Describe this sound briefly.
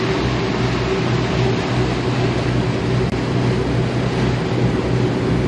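Motor yacht's engines running steadily underway, a steady low hum, with the rush of water along the hull and its wake.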